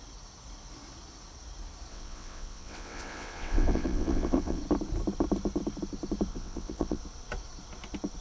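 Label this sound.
insects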